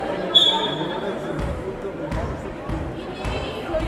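A referee's whistle blown once, a steady high tone about a second long that signals the serve, followed by a volleyball bounced a few times on the wooden gym floor.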